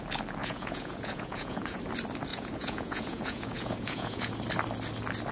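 Black pepper being ground with a hand-held grinder over a wooden cutting board: a dense run of dry crackling clicks. A low steady hum joins about three and a half seconds in.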